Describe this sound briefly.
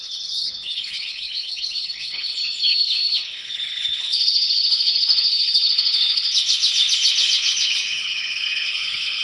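Spanish timbrado canaries singing without a break: rolling trills of fast repeated notes, glides and clear held whistles.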